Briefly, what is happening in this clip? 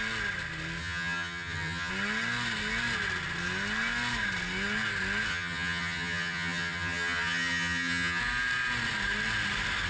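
Arctic Cat 700 two-stroke snowmobile engine running at low revs.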